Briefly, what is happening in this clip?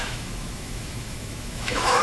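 A woman sobbing.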